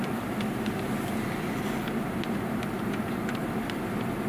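A vehicle's engine running steadily with a low hum, with scattered light clicks over it.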